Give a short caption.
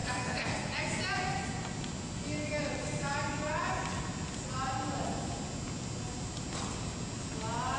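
Sneakers squeaking and scuffing on a hardwood gym floor during a line dance: short chirps over and over, many of them rising.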